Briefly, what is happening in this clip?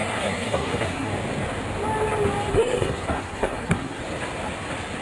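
Small steam saddle-tank locomotive running slowly along the track, with scattered clanks and clicks from its wheels over the rail joints.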